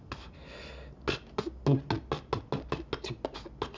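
A person's mouth sounds close to the microphone: a short breathy hiss, then from about a second in a rapid run of clicks, smacks and pops, several a second.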